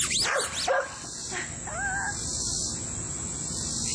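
Beagle puppy giving three sharp yips in quick succession in the first second, then a faint, thin, wavering whine about two seconds in.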